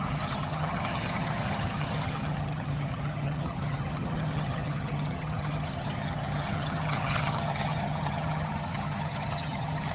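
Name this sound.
aircraft engine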